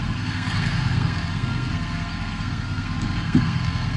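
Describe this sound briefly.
A boom truck's engine running steadily.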